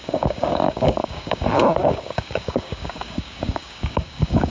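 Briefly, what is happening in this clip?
A smartphone being picked up and moved by hand while it records: rubbing and scraping on its microphone, broken by sharp knocks and clicks.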